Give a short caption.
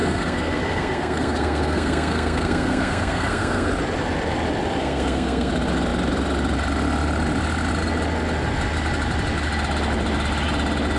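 Several dirt kart engines racing, their pitch rising and falling over and over as they rev up and back off.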